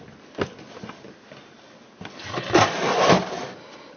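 Clear plastic blister packaging being handled: a few light clicks, then about a second of crinkling and rustling plastic.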